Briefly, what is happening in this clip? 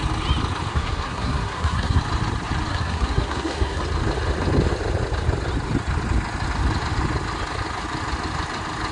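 A heavy vehicle's engine idling with a low, steady rumble.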